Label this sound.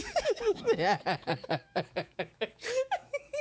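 laughter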